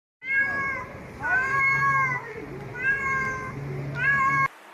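Domestic cat meowing four times, each meow under a second long and about a second apart.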